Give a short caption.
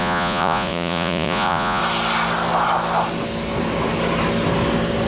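Pressure washer running, a steady motor hum under the hiss of the water jet spraying the mower.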